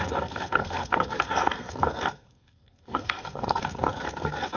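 Stone roller worked back and forth on a stone grinding slab (shil-nora), grinding cumin with green and ripe chillies into paste: a gritty stone-on-stone rasp in two bouts, with a short pause about halfway through, cutting off suddenly near the end.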